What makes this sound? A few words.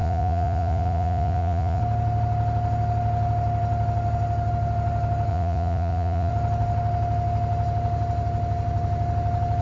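boat engine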